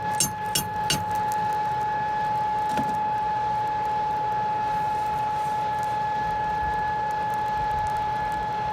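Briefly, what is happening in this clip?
Coal forge burning with its air blower running: a steady, even motor whine over the rush of the fire.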